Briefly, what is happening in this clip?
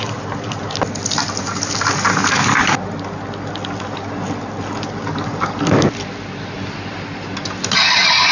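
Die-cast toy cars being handled on a styrofoam base: scattered small clicks, scrapes and rattles.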